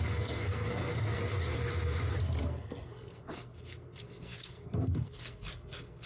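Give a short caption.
Santoku knife chopping an onion on a wooden cutting board.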